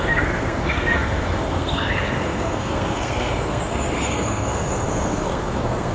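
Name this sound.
bird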